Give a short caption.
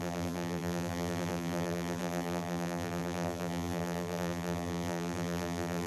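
Single nine-cylinder Wright R-1820 Cyclone radial engine of a B-17 bomber running steadily, the No. 1 engine turning its propeller on its own while the other three are stopped.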